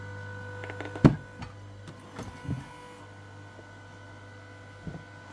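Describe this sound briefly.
Log splitter's motor running with a steady hum while it presses a wooden block against a tyre to break the bead off the rim.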